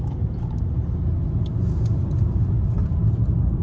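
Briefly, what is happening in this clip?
Road and engine noise inside a moving small Chevrolet car.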